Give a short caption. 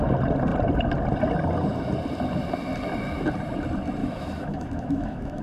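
Scuba regulator exhaust bubbles bubbling and crackling past an underwater camera.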